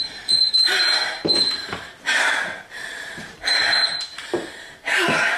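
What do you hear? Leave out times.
Interval timer beeping.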